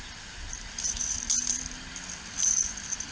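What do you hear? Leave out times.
A hooked golden perch splashing beside a kayak while held in metal lip grips.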